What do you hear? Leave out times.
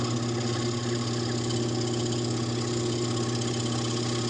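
Scroll saw running with a wide pin-end blade cutting through pine, a steady reciprocating motor hum with a constant mix of tones.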